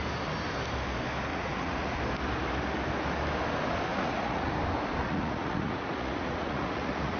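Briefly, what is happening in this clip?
Steady city road traffic: cars and buses running through a busy intersection.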